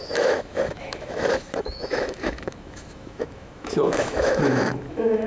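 A young bird splashing and fluttering its wet wings on the edge of a plastic bath basin: short rustling flurries and a couple of sharp clicks. A person's voice comes in near the end.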